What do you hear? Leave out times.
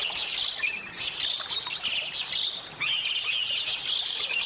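Bali myna singing energetically: a long run of rapid, varied whistles, chatters and squawks with a few short breaks.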